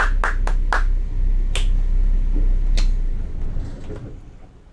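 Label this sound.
boat engine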